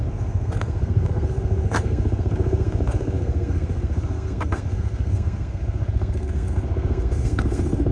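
A motor running with a deep, steady rumble and hum, with a few faint clicks over it; it cuts off suddenly near the end.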